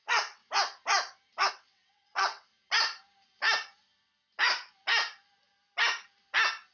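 White cockatoo barking like a dog: about eleven short, loud barks at uneven intervals. It is mimicry the bird picked up from a neighbor's barking dog.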